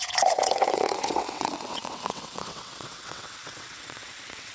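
Beer being poured into a glass, its foam fizzing and crackling, dying away after about three seconds.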